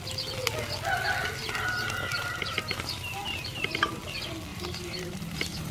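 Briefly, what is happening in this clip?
Octopus skewers crackling and sizzling over a charcoal grill, with scattered sharp pops, under frequent short clucking and chirping calls of birds, chickens by the sound.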